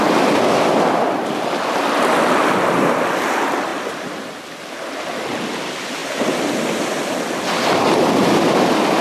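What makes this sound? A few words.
sea waves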